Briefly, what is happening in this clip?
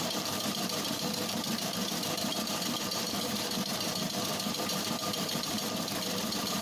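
Commercial bakery stand mixer running steadily at speed, its motor and gearing humming with a few steady tones as the spinning beater works sponge cake batter in a stainless steel bowl.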